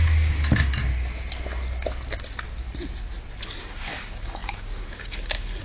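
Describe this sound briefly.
A Staffordshire bull terrier eating from a stainless steel bowl: irregular wet chewing, smacking and small clicks as she works through a mix of steak bridie and dog food.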